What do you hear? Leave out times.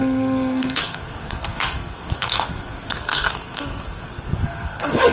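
Makeup items being handled in a cosmetics pouch: plastic compacts and small bottles clicking and clacking against each other in a string of short knocks.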